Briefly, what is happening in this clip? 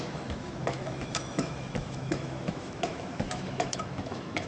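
Running footsteps on a rubber indoor track.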